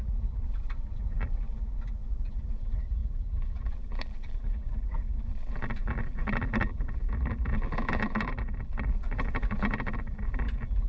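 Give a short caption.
Car driving on a rough gravel road, heard inside the cabin: a steady low rumble of tyres on the dirt, broken by frequent short knocks and rattles as it jolts over bumps.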